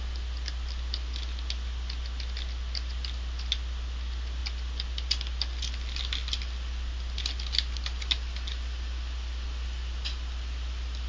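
Computer keyboard typing: faint, irregular keystrokes, over a steady low hum.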